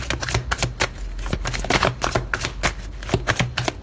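A deck of tarot cards being shuffled by hand: a quick, irregular run of card clicks and riffles.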